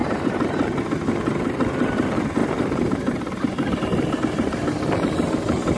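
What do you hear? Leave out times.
Sport quad bike (ATV) engines running and revving as several quads ride over sand, a fast steady pulsing throughout.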